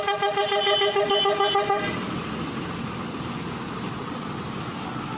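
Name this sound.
vehicle horn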